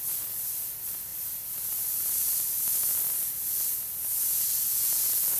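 Airbrush spraying paint in a tight line onto fabric: a steady, high-pitched hiss of air and paint from the nozzle that swells and eases a few times as the trigger is worked.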